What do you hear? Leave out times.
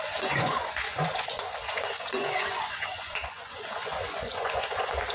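Whole peeled potatoes sizzling and crackling in hot mustard oil in a wok, with a spatula knocking and scraping against the pan from time to time as they are turned.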